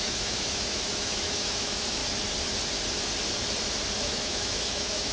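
Steady, even hiss of noise that holds at one level, with no distinct events.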